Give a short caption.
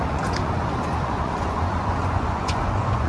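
Steady footsteps on dirt and gravel over a constant hum of freeway traffic.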